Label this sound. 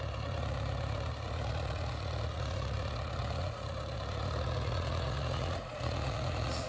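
tractor engine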